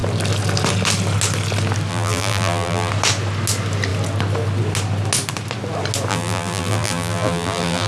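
Wood fire crackling under a boiling cauldron of fish stew: sharp, irregular pops and snaps over a steady low rumble.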